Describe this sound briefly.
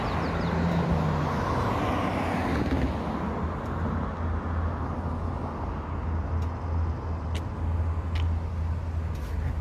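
Road traffic on a multi-lane street.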